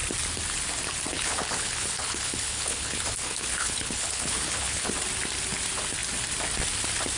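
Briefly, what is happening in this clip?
Steady rain falling, with a constant hiss and scattered sharp hits of individual drops striking nearby.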